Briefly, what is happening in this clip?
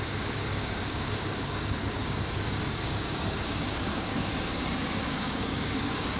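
Tadano mobile crane's diesel engine and hydraulics running steadily.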